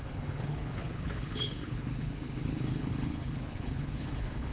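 Road traffic: motor scooter and car engines running past on a wet street, a steady low rumble that swells as one passes closer about halfway through.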